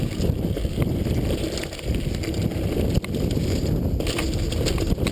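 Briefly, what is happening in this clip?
Pivot mountain bike descending a rough dirt trail at speed: steady wind rumble on the microphone, tyre noise on dirt and frequent clicks and knocks as the bike rattles over bumps and rocks.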